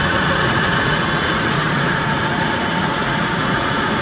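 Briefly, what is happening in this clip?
1996 Nakamura TW-10MM twin-spindle, twin-turret CNC turning center running a machining program with both units cutting at once.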